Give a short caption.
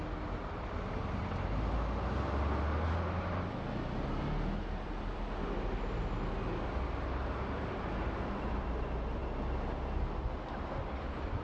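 A car driving slowly, heard from inside it: a steady mix of engine rumble and tyre noise on a paved street.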